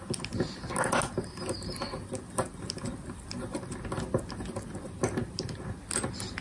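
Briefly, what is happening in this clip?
Small metal clicks, taps and rattles of a brass Lockwood padlock, its shackle and small tools being handled on a desk while the gutted lock is reassembled.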